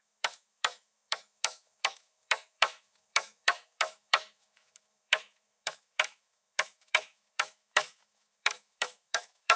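Machete blade chopping into a bamboo pole: about twenty quick, sharp strikes, two to three a second, with a short pause about halfway through.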